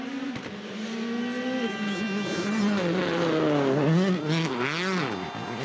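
Hyundai i20 WRC rally car's turbocharged four-cylinder engine at full throttle. The pitch climbs and drops with each gear change, then rises and falls quickly with throttle lifts and blips about three to five seconds in, where it is loudest.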